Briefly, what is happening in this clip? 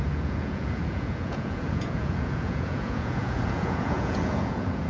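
A motor vehicle engine runs steadily.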